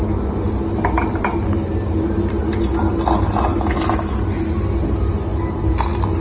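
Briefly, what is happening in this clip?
Glassware clinking on a countertop.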